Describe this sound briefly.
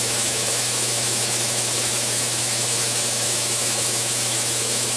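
Univerco jet vegetable washer running: a steady hiss of pressurised water spraying from its jets, over a steady low machine hum.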